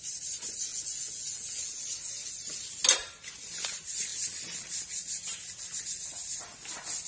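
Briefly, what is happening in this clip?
Scratchy, hissing scrape in long stretches with brief pauses, from work at the air fryer's thermal-fuse joint as its aluminium wire is cleaned and soldered.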